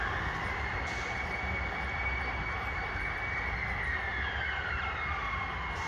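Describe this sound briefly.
Fire truck sirens and engine rumble as two appliances pull out on a call.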